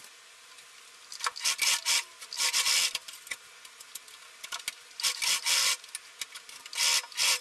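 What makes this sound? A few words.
sewing machine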